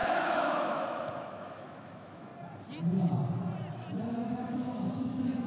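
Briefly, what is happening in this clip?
Football stadium crowd chanting and singing in swelling waves that rise and fade several times.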